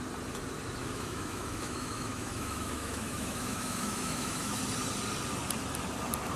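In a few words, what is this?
car engine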